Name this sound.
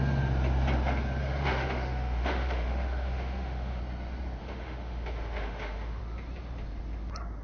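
forklift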